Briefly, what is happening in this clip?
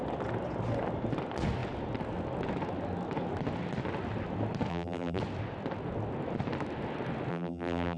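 Fireworks display: a rapid, irregular run of pops, cracks and bangs from bursting aerial shells over a continuous din.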